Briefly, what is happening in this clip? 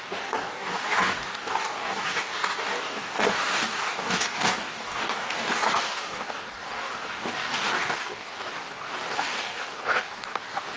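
Irregular scuffs and clicks of a person moving about on a gritty, debris-strewn concrete floor.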